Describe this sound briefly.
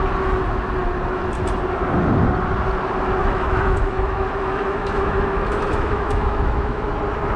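E-bike riding at steady speed: a steady whine holds one pitch over a low rumble of wind and road noise.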